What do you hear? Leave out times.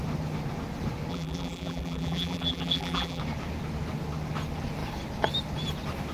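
A dog panting steadily close by.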